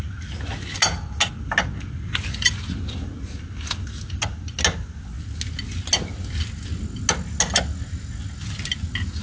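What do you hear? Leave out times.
Steel adjustable wrench clinking and tapping against a semi truck's differential fill plug and housing as the plug is loosened and taken out: irregular sharp metallic clicks over a steady low hum.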